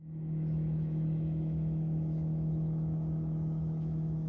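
Sailboat's engine running steadily with an even low hum, starting a moment in after a brief gap.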